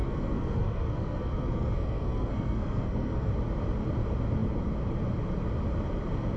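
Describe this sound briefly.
Steady road noise of a car cruising at highway speed, heard from inside the cabin: a low tyre-and-engine rumble with an even hiss above it.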